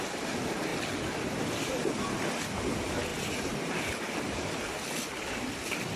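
Steady surf and wind on the microphone, with light splashes about once a second from booted feet wading through shallow seawater and a landed fish dragged through it.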